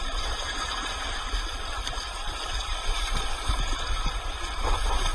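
River water gurgling and splashing around a kayak moving downstream, over a steady low rumble.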